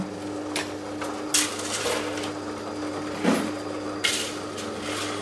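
Bench drill press running with a steady motor hum as its twist bit cuts into a steel plate, with a few sharp metallic clicks and short scraping hisses scattered through.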